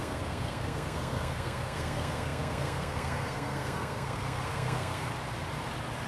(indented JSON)
{
  "title": "落日亭, Hsiao Liouciou Island - On the coast",
  "date": "2014-11-01 13:39:00",
  "description": "On the coast, Wave and tidal\nZoom H2n MS+XY",
  "latitude": "22.32",
  "longitude": "120.35",
  "altitude": "11",
  "timezone": "Asia/Taipei"
}